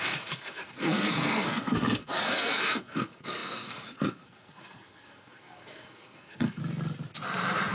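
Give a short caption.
Black panther snarling and roaring in a string of harsh bursts.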